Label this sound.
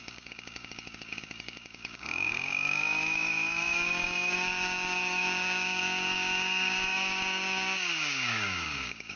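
brush cutter engine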